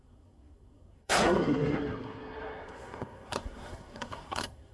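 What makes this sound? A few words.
rifle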